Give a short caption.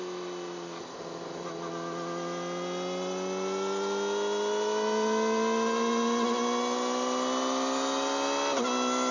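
Yamaha YZF-R6's 600 cc inline-four engine running through an Akrapovic megaphone slip-on exhaust while riding.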